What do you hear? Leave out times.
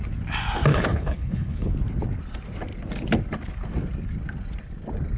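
Low wind rumble on the microphone and water against a kayak hull, with many small knocks and clicks from handling gear on the kayak.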